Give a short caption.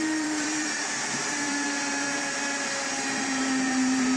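DAKE SE 5X6 RCT benchtop horizontal bandsaw starting up.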